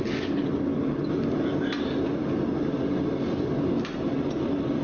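Gas forge running with a steady low rush, and three light metallic clicks, about two seconds apart, as steel tongs reach into the forge for the glowing spring clip.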